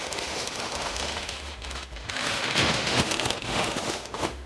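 Packaging rustling and crinkling as it is handled, in a dense crackle that is loudest about halfway through.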